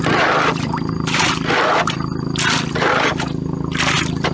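Water being bailed out of a wooden boat with a cut-down plastic jug: repeated scoops and splashes about once a second, over a steady low hum.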